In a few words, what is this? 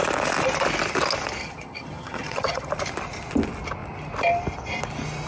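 engine removal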